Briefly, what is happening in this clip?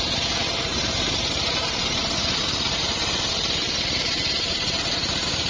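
Large circular saw blade on a homemade sawmill ripping a teak plank lengthwise: a steady high hiss of cutting over the drone of the machine's drive motor.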